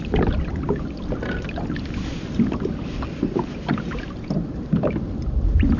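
Water lapping and small scattered knocks against a sit-on-top fishing kayak, with a low rumble building near the end.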